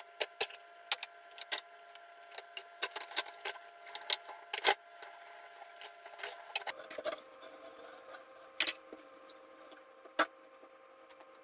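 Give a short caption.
Kitchen prep sounds.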